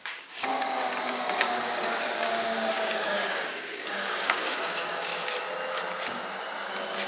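Snap-off utility knife slicing through paper along the edge of a wooden frame: one long, quiet continuous cut with small ticks, starting about half a second in.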